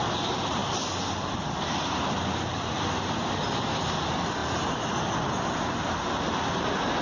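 Steady road traffic noise: cars and a truck passing on a busy boulevard, an even rush of tyres and engines.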